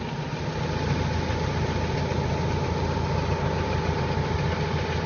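Farm tractor's diesel engine running steadily with a low, even hum and a thin steady tone above it.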